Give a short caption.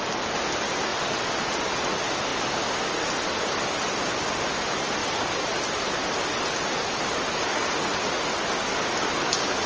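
Steady, even rain, a continuous hiss of falling rain at a constant level.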